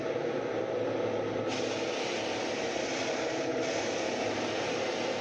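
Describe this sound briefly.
Drum floor sander running continuously, its motor hum over the grinding of the sanding drum on wooden floorboards. The high hiss dips briefly a few times.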